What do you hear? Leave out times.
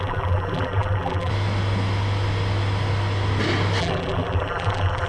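Steady low hum and hiss of the small motors driving plastic-bag 'bird' sculptures.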